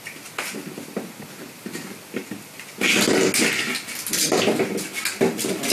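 Shetland sheepdog puppy at play with a chew: faint taps at first, then from about halfway in repeated bouts of puppy play growling mixed with the chew knocking and skidding on the wooden floorboards.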